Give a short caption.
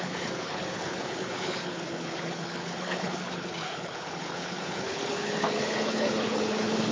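Deutz-Fahr 7250 TTV tractor's six-cylinder diesel engine running under load as it pulls a plough through the soil, its pitch drifting gently up and down.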